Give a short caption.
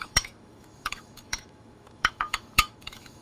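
Metal spoon clinking and scraping against a small glass bowl while stirring a dry spice blend: irregular sharp clinks, some in quick little clusters, over a faint gritty scrape.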